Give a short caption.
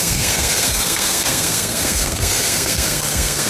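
White wine hissing and sizzling as it hits a hot saucepan of browned onions and boils off in steam: the pan being deglazed. A spoon stirs and clicks against the pan a few times.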